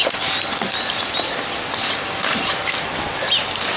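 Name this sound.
impacts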